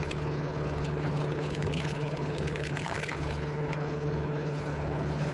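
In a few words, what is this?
tractor backhoe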